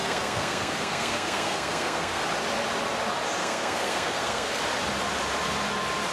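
Indoor swimming pool ambience: a steady wash of splashing water from swimmers doing freestyle laps, with no distinct single strokes standing out.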